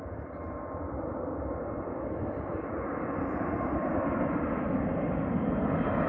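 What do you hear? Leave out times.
Boeing 787 jet airliner climbing out just after takeoff, its engine roar growing steadily louder as it comes nearer, with a faint steady whine under the roar.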